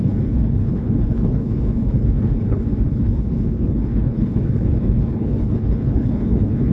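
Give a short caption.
Tractor-trailer truck driving at a steady speed: a continuous low diesel engine drone with a constant hum, mixed with road noise.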